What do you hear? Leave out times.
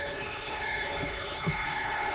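Lamello Zeta P2 biscuit joiner running with a steady whine.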